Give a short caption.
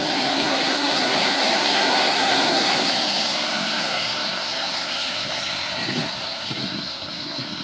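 City buses driving past on a wet road: diesel engines running under a steady hiss of tyres on wet asphalt, loudest as a bus passes.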